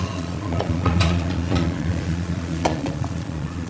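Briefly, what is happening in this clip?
A silicone spatula scrapes paste out of a glass and stirs it into milk in a stainless steel pot, with a few sharp taps of utensil on glass or pot, over a steady low hum.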